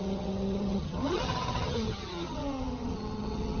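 Kawasaki Ninja motorcycle engine cruising at a steady pitch. About a second in it revs up sharply under a burst of throttle, holds briefly, then winds down over about a second and settles at a steady, slightly higher pitch. Wind rushes on the microphone throughout and grows louder during the burst.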